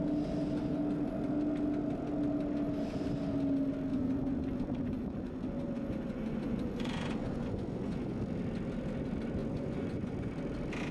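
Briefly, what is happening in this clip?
A 1960 standard streetcar running on the rails, heard from inside the driver's cab: a steady drive hum over wheel and track rumble.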